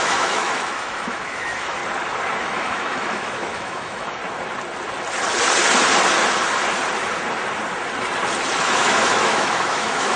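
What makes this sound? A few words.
ocean waves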